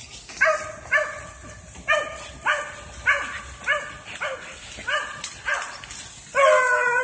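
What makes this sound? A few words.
dog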